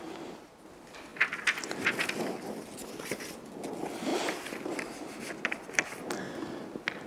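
Sheets of paper rustling and being shuffled at a lectern, with irregular small crackles and taps.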